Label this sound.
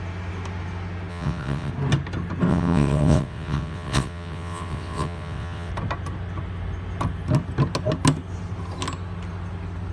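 door latch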